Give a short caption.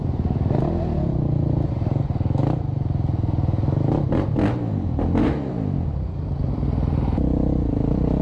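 A KTM 350 XC-F four-stroke single-cylinder dirt bike engine being ridden, its pitch rising and falling again and again as the throttle is opened and closed. Frequent clattering knocks come from the bike working over rough ground.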